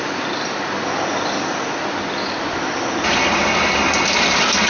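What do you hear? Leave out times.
Steady running noise of oil-pressing and refining machinery.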